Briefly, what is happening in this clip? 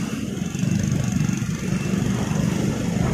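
Motorcycle engine running in slow, dense traffic, its note rising and falling with the throttle, among the engines of nearby scooters and cars.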